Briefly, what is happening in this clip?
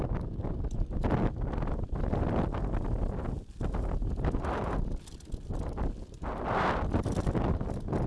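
Mountain bike riding fast down a bumpy dirt forest trail: tyres and wind on the microphone make a heavy low rumble, with constant rattling and knocking from the bike over the bumps.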